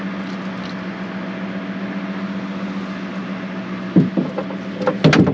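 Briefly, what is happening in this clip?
A steady motor hum.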